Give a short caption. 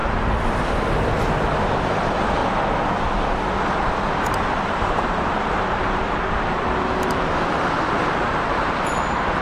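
Steady highway traffic noise from passing cars and trucks.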